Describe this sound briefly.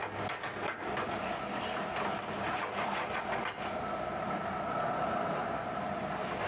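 Steel ladle scraping and knocking in a steel pan as a thick paneer gravy is stirred and tossed over a high gas flame, many quick metal scrapes over a steady loud noise.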